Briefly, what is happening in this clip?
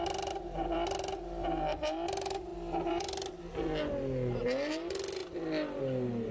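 Toyota Camry with the muffler and both resonators deleted, revved hard and held at high rpm with the revs bobbing.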